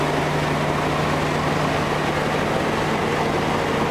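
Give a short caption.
Heavy-haulage trucks' diesel engines working hard under load, hauling an oversize float up a hill.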